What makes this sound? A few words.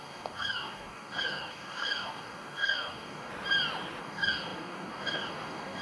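gull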